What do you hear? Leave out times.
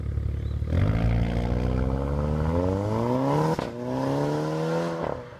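Volkswagen Golf R Mk6's turbocharged 2.0-litre four-cylinder heard through its valved exhaust.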